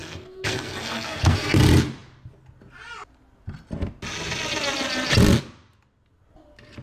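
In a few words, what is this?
cordless drill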